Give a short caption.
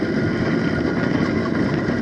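Wildcat PK80 80cc two-stroke bicycle engine running under way.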